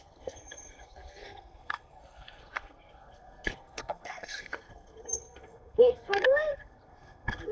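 A person's voice calling out, loudest about five and a half seconds in, over a quiet outdoor background with scattered light clicks and knocks.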